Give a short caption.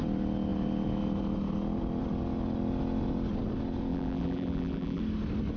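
KTM 790 Adventure R's parallel-twin engine running under changing throttle, its pitch rising and falling as the rider rolls on and off, over a low wind rumble on the microphone.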